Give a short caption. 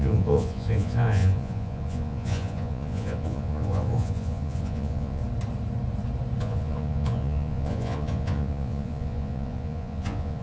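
Welder tack-welding a sheet-steel patch panel.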